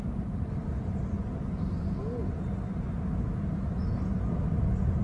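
Steady low outdoor rumble, with a couple of faint, brief high chirps about two and four seconds in.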